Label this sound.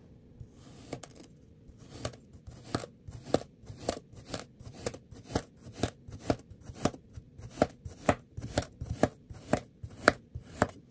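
knife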